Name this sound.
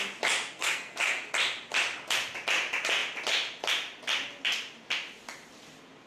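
clapping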